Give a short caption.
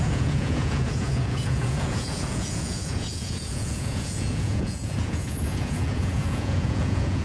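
Norfolk Southern freight train passing, its cars rolling and clacking steadily over the rails.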